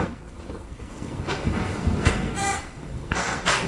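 Movement and handling noises: several short scuffs and rustles as a person shifts about in a leather desk chair.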